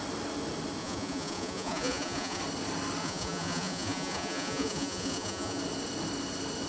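Haas ST-10 CNC lathe running its axes without cutting: servo motors whine down and up in pitch each time the tool turret traverses, over a steady machine hum. A high whine steps up in pitch about two seconds in and again near the end.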